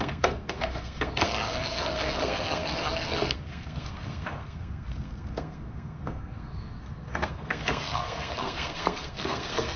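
Cordless power driver running to back screws out of a plastic truck grille: two runs of about two seconds each, the first about a second in and the second about seven and a half seconds in, with small clicks and knocks of plastic between them.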